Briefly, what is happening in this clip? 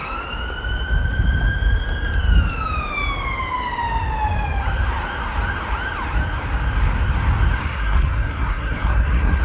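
Emergency vehicle siren on a slow wail.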